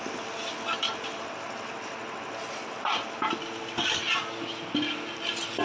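Peeled small red onions knocking and clattering against a steel bowl as they are handled and dropped in, in a few separate knocks, the loudest about two and a half seconds in and a denser cluster near the end.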